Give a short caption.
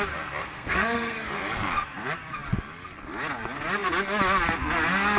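Motocross bike engine heard from on board, revving hard and falling back again and again as the throttle is opened and closed, its pitch swinging up and down all the way through.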